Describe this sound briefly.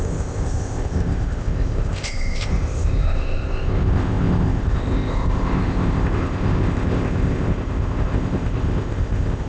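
LiveWire electric motorcycle riding at speed: the electric drive's whine slowly rises and falls in pitch as the bike speeds up and slows down, under heavy wind rumble on the microphone.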